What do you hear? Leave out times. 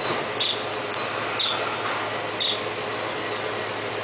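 Outdoor ambience.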